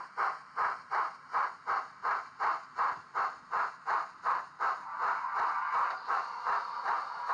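Steam exhaust chuffs of a Digitrains LMS Coronation Class 'Duchess' sound project on an ESU LokSound decoder, played through a model locomotive's speaker as it runs. The chuffs come about three a second and quicken, running together into a continuous rush about halfway through as the locomotive speeds up.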